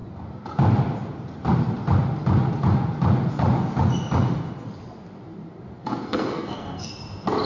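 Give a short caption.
Squash rally in a glass-backed court: the ball hitting rackets, walls and the floor, with many short high squeaks from shoes on the wooden floor and thudding footsteps.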